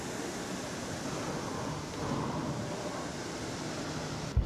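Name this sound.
rowing machine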